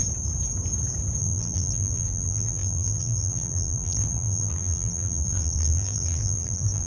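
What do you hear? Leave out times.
A chorus of crickets trilling in one continuous high-pitched drone, over a steady low rumble.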